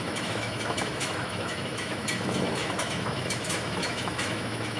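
ZP-9B rotary tablet press running: a steady mechanical clatter with a low hum and scattered light clicks.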